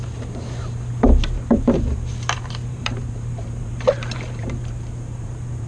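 Fishing gear knocking against a plastic kayak as the landing net and rod are handled: a few sharp knocks close together about one and a half seconds in and one more a little past the middle, over a low steady hum.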